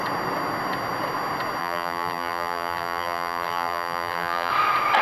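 Steady road and engine noise of a car driving, as picked up by a dashcam inside the car, with a single sharp click about five seconds in.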